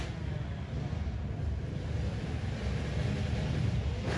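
Loud, steady rumbling rush of wind buffeting the microphone over motocross bike engine noise, with two short sharp bursts, one at the start and one near the end.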